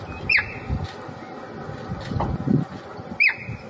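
Cheetah chirping: two sharp, high-pitched, bird-like calls that drop quickly in pitch, about three seconds apart. This is the chirp that cheetah mothers and cubs use as a contact call.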